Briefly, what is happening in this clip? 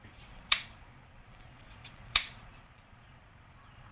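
Kitchen scissors snipping through raw carrot: four sharp, separate snips at uneven gaps.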